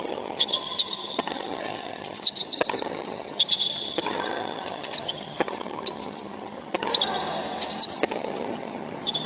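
Tennis rally on a hard court: sharp pops of the ball on the racket strings and court, roughly once a second, with short high squeaks of tennis shoes on the court over a steady murmur from the crowd.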